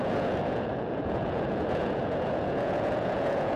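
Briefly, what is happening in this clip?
Airbus A320 airliner on final approach with its gear down, its jet engines giving a loud, steady rushing roar with a hum running through it.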